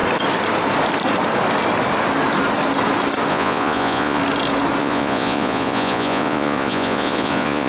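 City street traffic noise at a busy crossing. A steady low hum joins about two seconds in, and light ticks are scattered throughout.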